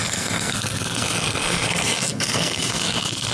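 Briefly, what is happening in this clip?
Electric arc welding on a steel trailer side wall, fixing a bracket in place.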